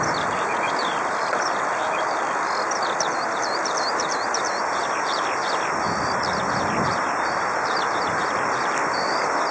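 Steady distant jet rumble from a Boeing 737 rolling out on the runway, with small birds chirping rapidly and repeatedly over it. A short click about one and a half seconds in.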